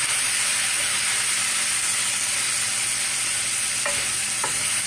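Shredded bamboo shoots and chicken sizzling steadily as they are stir-fried in a nonstick wok, with a wooden spatula stirring and knocking sharply against the pan twice near the end.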